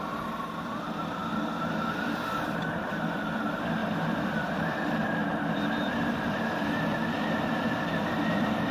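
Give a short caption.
Motorcycle engine running under way with steady road and wind noise, picked up by a helmet-mounted action camera's built-in microphone. A whine climbs slowly in pitch and the noise grows louder as the bike gathers speed.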